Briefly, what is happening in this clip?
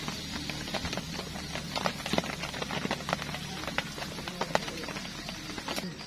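Rain falling on a tent or tarp, heard as irregular pattering and scattered drips and taps.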